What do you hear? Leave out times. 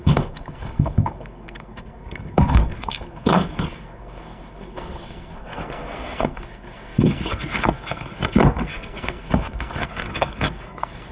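Plastic wrap and tape being cut and torn off a cardboard trading-card hobby box with a small blade. Scattered crinkles, scrapes and light knocks come from the box being handled.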